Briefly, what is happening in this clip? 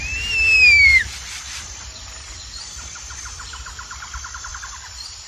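Wild outdoor ambience of insects chirping in rapid pulsing trains and birds calling.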